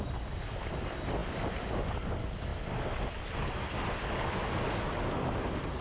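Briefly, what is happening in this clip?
Strong wind buffeting the microphone, with sea surf washing behind it.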